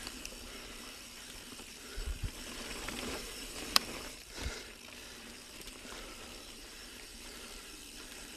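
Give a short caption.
Niner Jet 9 RDO mountain bike rolling along dirt singletrack: a continuous tyre-on-dirt rumble and rattle, with sharp knocks a few times as it goes over bumps.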